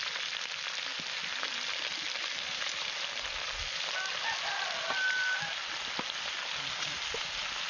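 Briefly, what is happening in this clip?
Raw frog pieces sizzling steadily as they are pushed from a metal tray with a wooden spatula into a hot wok of oil with sautéing onion, garlic and ginger, with a few light knocks of tray and spatula.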